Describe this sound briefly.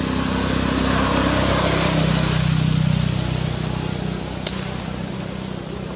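A motor vehicle passing by.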